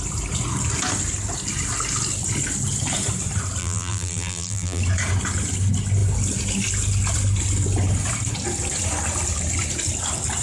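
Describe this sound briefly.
Water from a garden hose pouring and splashing into a metal pot of live spiny lobsters, with a steady hiss.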